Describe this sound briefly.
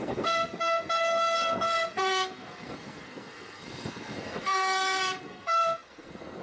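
A diesel railcar sounding its two-tone horn.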